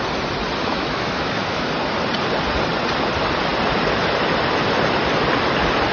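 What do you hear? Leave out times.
Shallow mountain creek running steadily over stones and small rocky riffles, a constant rushing of water.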